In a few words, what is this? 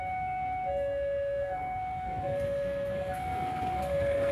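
crossing alarm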